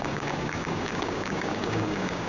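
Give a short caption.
Domestic cat chewing a small animal it has caught.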